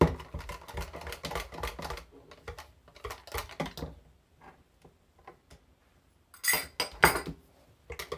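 Wire whisk beating an egg into thin chapati batter in a measuring jug: quick rattling ticks for about four seconds, a short pause, then a few louder clinks and more ticking near the end.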